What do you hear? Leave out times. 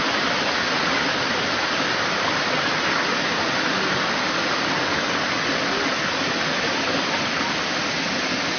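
Waterfall's steady rush of falling water.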